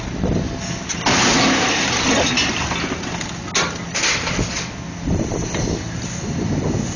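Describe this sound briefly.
Diesel engine of a scrap-yard excavator running steadily while its grapple presses down on a flattened car body, crushing the metal.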